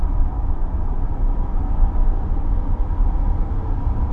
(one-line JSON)
{"title": "Utena, Lithuania, big metallic sculpture drone", "date": "2021-03-25 18:10:00", "description": "Metallic sculpture in the yard of art school. Multichanel recording: omni, contact, geophone.", "latitude": "55.50", "longitude": "25.59", "altitude": "112", "timezone": "Europe/Vilnius"}